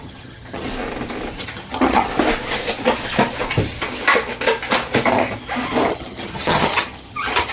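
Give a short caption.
Babies' short whimpers and fussing sounds among scattered light knocks and clicks of toys: a wooden peg puzzle piece and the buttons of a plastic pop-up toy on high-chair trays.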